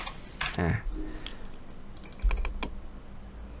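Computer keyboard keystrokes: a quick cluster of about six sharp taps a couple of seconds in.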